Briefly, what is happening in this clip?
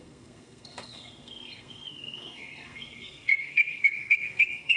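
Cucak ijo (green leafbird) singing: a whistled phrase that glides down in pitch.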